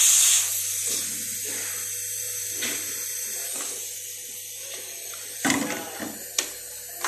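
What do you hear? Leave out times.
Hot air rework gun blowing on a motherboard to desolder a small 8-pin IC.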